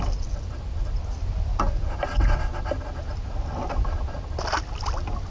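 A bass splashing at the surface beside a small boat as it is brought in, followed by scattered clicks and knocks of handling in the boat, with a low thump about two seconds in.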